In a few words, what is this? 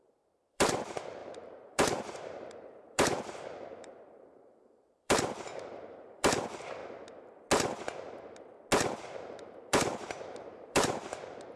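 rifle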